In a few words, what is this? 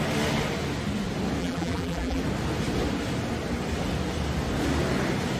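motorcycle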